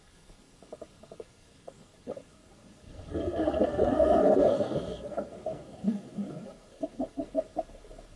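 Scuba diver exhaling through a regulator underwater: a loud bubbling rush of exhaust bubbles about three seconds in, lasting a couple of seconds. Soft clicks and pops come before it and near the end.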